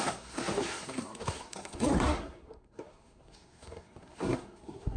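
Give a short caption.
Plastic Tred Pro recovery boards being tipped and slid out of their cardboard box: a long scrape and rustle of plastic against cardboard.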